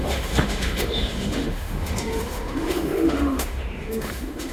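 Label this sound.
pigeon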